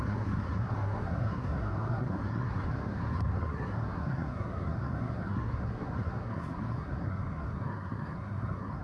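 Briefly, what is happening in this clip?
Honda R18 1.8-litre four-cylinder engine of a 2007 Civic sedan pulling hard under full acceleration, its note rising as the revs climb and stepping to a higher tone as the secondary intake runners open, heard from inside the cabin.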